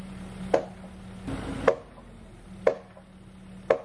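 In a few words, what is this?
hammer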